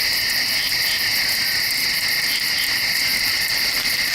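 Crickets chirping in a steady night chorus, a faint high trill with a fast, even pulse.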